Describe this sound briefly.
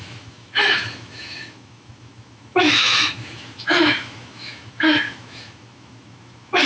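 A woman breathing hard from exertion.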